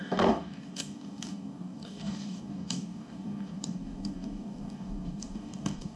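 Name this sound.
side cutters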